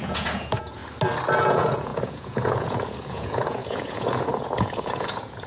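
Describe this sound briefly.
Cut corn kernels tipped from a stainless-steel basin into a perforated metal steamer tray.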